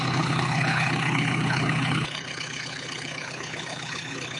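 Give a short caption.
Diesel tractor engines straining at high revs, pulling against each other on a chain in a tug-of-war.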